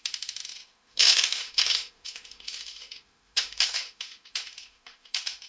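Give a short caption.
Clear acrylic plates of a 100-hole manual capsule filler clacking against each other, with loose two-piece capsules rattling in the holes and clattering onto a wooden floor.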